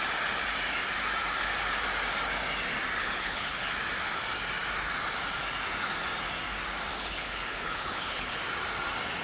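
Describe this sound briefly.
Class 186 (Bombardier Traxx) electric locomotive hauling a long container freight train past.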